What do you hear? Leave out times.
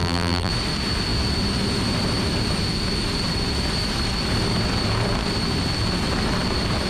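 Wind machine of electric ducted fans blowing at full power: a loud steady rush of air with a high whine, over the rapid flapping and rattling of a nylon jacket in the blast.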